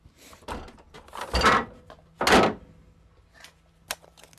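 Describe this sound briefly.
Wooden boards being handled: irregular knocks, thunks and clatters as long stock is set down and shifted on a workbench and miter saw table.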